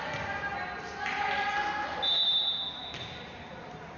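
Voices calling out in a reverberant gym, then about two seconds in a referee's whistle blows one steady high note for under a second, the signal for the next serve. After it, a volleyball bounces on the hardwood floor.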